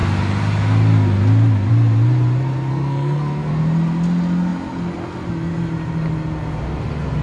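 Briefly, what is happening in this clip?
Lamborghini Aventador SVJ's naturally aspirated 6.5-litre V12 running at low revs as the car rolls slowly past.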